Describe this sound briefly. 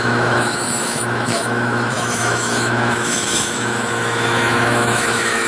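Bench grinder running with a steady hum while small metal parts are pressed against its spinning wire wheel to strip paint. A scratchy scrubbing comes and goes as each part is worked.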